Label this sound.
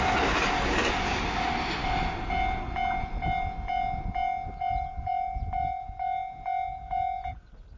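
crossing bell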